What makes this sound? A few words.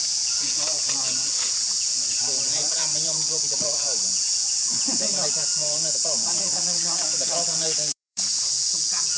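insects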